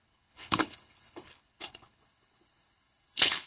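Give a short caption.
Pneumatic brad nailer firing several sharp shots into the wooden roof of a birdhouse.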